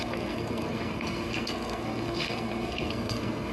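Close-up eating sounds of braised pork hock being chewed and pulled apart by hand: soft wet mouth clicks and smacks scattered throughout, one sharper near the start, over a faint steady hum.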